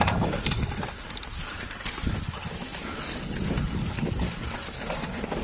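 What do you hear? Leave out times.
Trek Fuel EX 8 mountain bike ridden along a trail: wind buffeting the microphone and the tyres rolling over the ground, with short knocks and rattles from bumps now and then.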